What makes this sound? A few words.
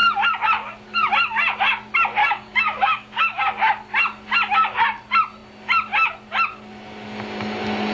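dog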